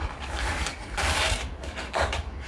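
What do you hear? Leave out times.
Kitchen knife cutting through a whole watermelon on a wooden cutting board: a run of short crunching and knocking sounds as the blade works through the rind.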